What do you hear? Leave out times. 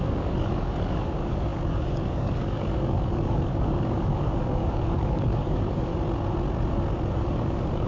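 Steady road and engine noise of a car driving on a motorway, heard from inside the cabin through the dashcam's microphone, with two brief knocks.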